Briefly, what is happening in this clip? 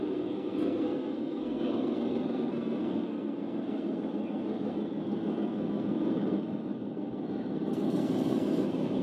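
RC model truck's sound module playing a diesel truck engine running steadily at low revs.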